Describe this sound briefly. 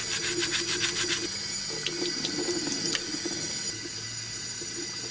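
A toothbrush scrubbing soapy plastic and rubber remote-control parts in quick, rhythmic strokes, with water splashing in a sink.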